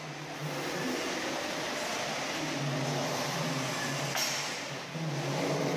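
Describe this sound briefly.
Steady mechanical running noise of a battery-powered coil-handling trolley driving and tilting a steel coil.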